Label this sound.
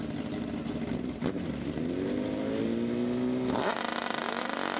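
motorcycle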